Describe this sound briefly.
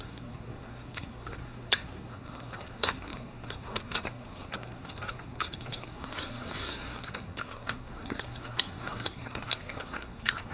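A person chewing mouthfuls of mi goreng instant noodles and smoked sausage, with many small sharp mouth clicks and smacks scattered throughout. A faint steady hum runs underneath.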